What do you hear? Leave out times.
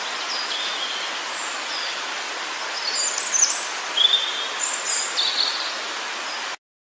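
Forest ambience: several songbirds chirping and whistling in short high phrases over a steady hiss.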